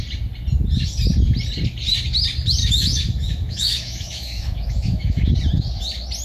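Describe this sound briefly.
Many small birds chirping and calling over one another in quick, high notes.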